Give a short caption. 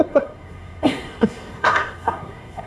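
People laughing.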